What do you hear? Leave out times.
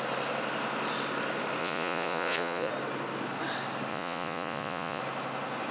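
Cat 315CL excavator's diesel engine idling steadily.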